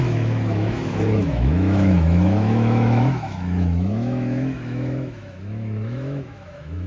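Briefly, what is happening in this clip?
Nissan Patrol 4x4 engine revving hard under load on a muddy forest climb.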